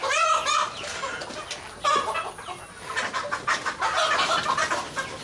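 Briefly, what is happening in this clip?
A flock of chickens clucking and calling.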